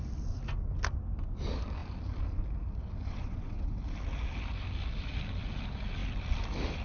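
Wind rumbling on the microphone, with a sharp click about a second in and a steady hiss through the second half.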